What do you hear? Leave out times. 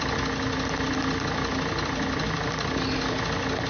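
Steady engine-like background hum, with a few faint clicks as a plastic wiring connector is handled and plugged in.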